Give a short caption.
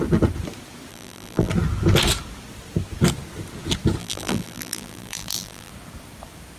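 Irregular light taps, knocks and short scrapes of a marker pen against a paper note hanging on a door.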